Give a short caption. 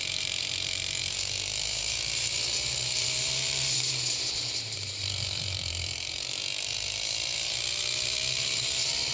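Go-kart engine running under throttle, its pitch rising along the straights and falling as it slows for the corners, over and over.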